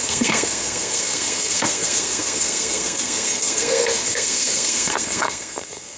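Lid of an electric pressure cooker being set on and closed: several separate light knocks and clinks of the lid against the pot.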